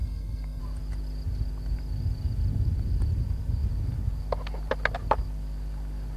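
Crickets trilling steadily over a low background rumble, with a quick run of sharp clicks about four and a half seconds in.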